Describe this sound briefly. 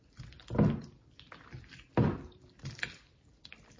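Wet, sticky slime being stirred and pulled by hand in a glass bowl.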